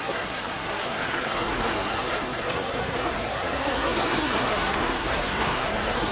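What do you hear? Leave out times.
Rushing surf and wake wash from a large sportfishing yacht running in through an inlet, a steady hiss of water that swells as the bow spray nears.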